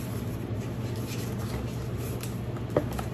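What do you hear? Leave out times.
Tissue paper rustling as packing paper is pulled out of a pair of leather sandals.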